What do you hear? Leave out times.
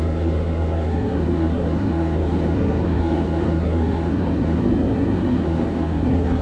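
Cessna 172 Skyhawk's piston engine and propeller droning steadily in flight, heard inside the cabin. The drone is an even, deep hum with a stack of steady tones above it, holding one pitch and level throughout.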